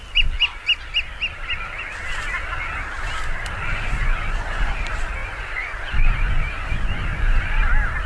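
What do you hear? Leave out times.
A flock of geese honking and chattering.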